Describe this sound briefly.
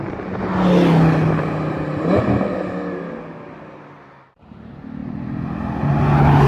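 Sports car engines revving and accelerating as the cars pass and pull away, their notes sliding in pitch.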